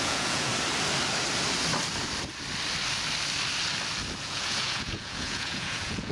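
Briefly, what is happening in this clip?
Scania lorry pulling a heavy low-loader trailer drives past up close on a wet lane.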